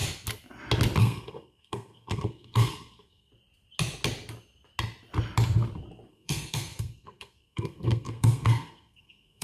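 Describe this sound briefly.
Click-type torque wrench ratcheting and clicking on the bolts of a hydrostatic transmission case, the bolts being checked to torque one after another.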